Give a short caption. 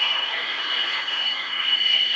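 Twin Pratt & Whitney J52 turbojets of a Grumman EA-6B Prowler taxiing: a steady high-pitched whine over a jet rush.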